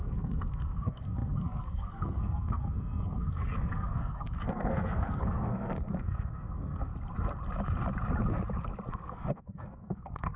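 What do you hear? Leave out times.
Rushing river current heard through an underwater camera, a steady low rumble and hiss.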